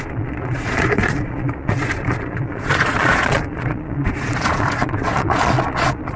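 A plastic poly mailer being cut open with scissors and handled, the plastic crinkling and rustling in irregular bursts, loudest about two and a half seconds in and again near the end.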